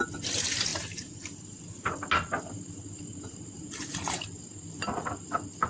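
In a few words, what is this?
blender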